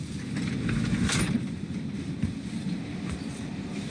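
Steady low rumble of a passenger train running along the rails, heard from inside the compartment. There is a short burst of noise about a second in and a faint click a little later.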